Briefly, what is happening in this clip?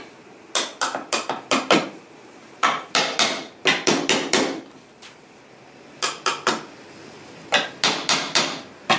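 A mallet knocking a walnut stool's top rails down onto its legs to seat the freshly glued joints. The strikes come in bursts of several quick, sharp knocks, with short pauses between bursts.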